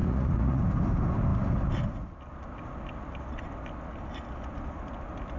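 Hedgehogs chewing and crunching food from a dish, heard as faint scattered clicks. Under them is a low rumble that drops away about two seconds in.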